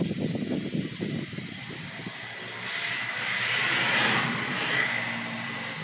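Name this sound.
air hose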